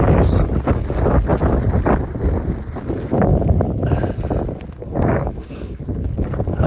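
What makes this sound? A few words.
wind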